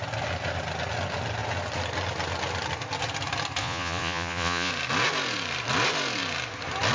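Mega truck's engine running at a rough idle, then revved hard about four times from about four and a half seconds in, each rev rising and falling in pitch.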